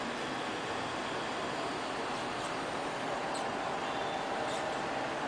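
LL-306 robot vacuum cleaner running: a steady whir from its suction fan and brushes, with a few faint light ticks.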